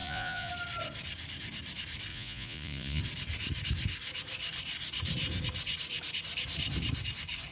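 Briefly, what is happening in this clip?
Sandpaper, 240 grit, rubbed by hand along the lip of an alloy wheel rim in repeated back-and-forth strokes: a steady rasping scrape, wearing down curb-rash scratches in the metal.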